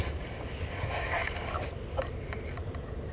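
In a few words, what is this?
wind rustling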